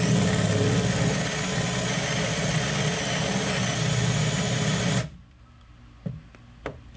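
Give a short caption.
Bosch cordless drill spinning a Forstner bit into plywood, boring bolt holes.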